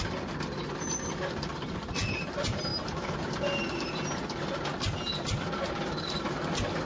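Belt-driven chaff cutter (toka) chopping green fodder as it is fed in, powered by a stationary engine running steadily underneath. Sharp knocks and clicks from the cutter come at irregular intervals over the engine's low drone.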